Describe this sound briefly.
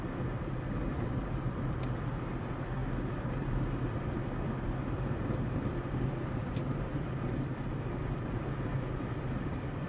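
Steady road noise inside a car cruising on a highway: a constant low engine hum under the rumble of tyres on asphalt.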